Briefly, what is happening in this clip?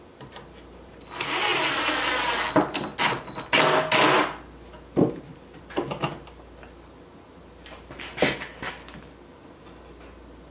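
DeWalt cordless drill drilling into a rough-sawn wood brace board in bursts.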